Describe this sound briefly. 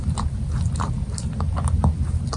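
Shih Tzu licking and nibbling at its front paws: faint, irregular mouth clicks over a low steady hum.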